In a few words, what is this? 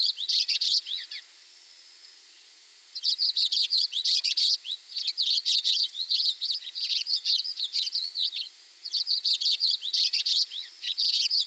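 bird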